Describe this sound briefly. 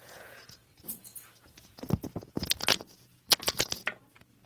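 Drawing tool scratching on paper in sketching strokes: two bursts of quick, scratchy back-and-forth strokes.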